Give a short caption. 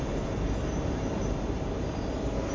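Wirtgen asphalt milling machine running as it creeps forward, a steady, even machine drone with a constant tone through it.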